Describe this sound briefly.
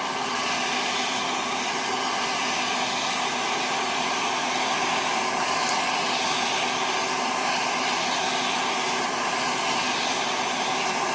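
West Bend Poppery hot-air popcorn popper running as a coffee roaster.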